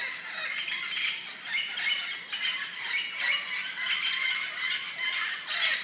Isla Solarte, Red Hill Inn, Bocas del Toro, Panama - Aras at 6pm
Every morning and every night, beautiful aras, green parrots with some red stop by to just chirp away in the trees before flying away again. Sometimes it lasts 15 minutes sometimes 30. 20 to 50 couples just flying in pairs and the noise it makes surprises at first.